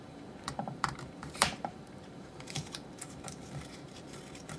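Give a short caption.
Light, irregular clicks and taps of hands handling a paper towel and a strip of tape against nested stainless steel bowls and a plastic strip.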